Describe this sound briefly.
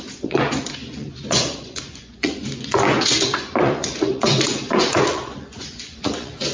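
Mahjong tiles clacking: irregular sharp clicks and knocks as tiles are set down on the table mat and knocked against one another while players draw, discard and arrange their hands.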